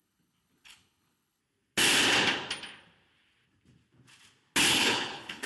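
Two shots from a Kalashnikov sniper rifle, about two and three-quarter seconds apart. Each is a loud, sharp crack that rings on and fades over about a second.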